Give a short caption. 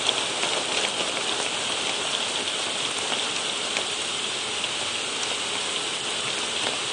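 Heavy rain pouring down steadily, with many sharp ticks of single drops striking close by.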